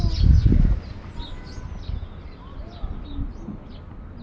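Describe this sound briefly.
Small birds chirping and twittering in short, repeated high calls.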